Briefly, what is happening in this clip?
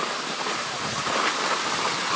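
Steady rushing hiss of skiing downhill: skis sliding over packed snow, with wind buffeting the microphone.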